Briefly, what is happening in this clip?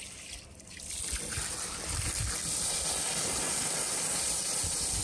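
Water splashing and trickling.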